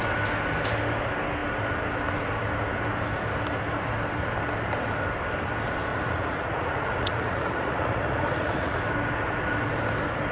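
Airbus A340-300's four CFM56 jet engines at taxi idle as the airliner rolls slowly along the taxiway: a steady high whine over an even rushing drone.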